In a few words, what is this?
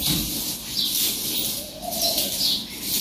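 broom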